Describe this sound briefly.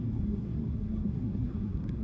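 Steady low rumble of engine and airflow noise inside a Boeing 737's passenger cabin during the approach to landing.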